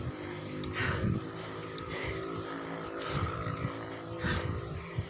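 Motorcycle engine labouring up a steep climb with a steady drone, over uneven gusts of wind on the microphone.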